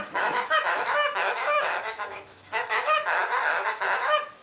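Lorikeet screeching and chattering: a rapid run of harsh squawks and short bending chirps in two bursts, with a brief break about two and a half seconds in.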